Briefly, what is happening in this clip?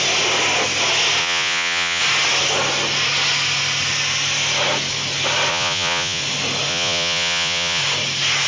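Hot-water steam pressure washer jet spraying a stainless steel table, a loud steady hiss as it blasts thick grease off the metal. A steady low hum runs underneath.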